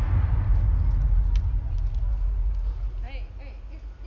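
A loud, deep rumble that fades over the last second or so, with faint voices in the background.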